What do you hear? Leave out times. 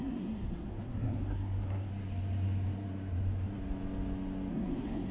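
Triumph Tiger 800 XRX's inline-three engine under way while riding, heard from the rider's helmet with road noise. Its note holds mostly steady, with a brief dip at each of a few gear changes.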